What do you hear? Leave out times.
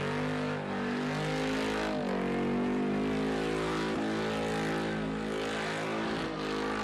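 A car's engine held at high, steady revs through a long burnout, the spinning tyres squealing in wavering tones above it.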